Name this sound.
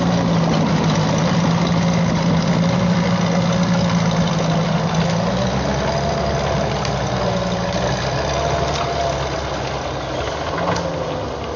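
tracked vehicle engine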